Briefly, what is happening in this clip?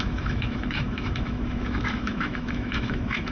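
Irregular light clicks and taps of hands and a small tool working on a mini PC's open chassis, tucking wiring in beside the blower fan.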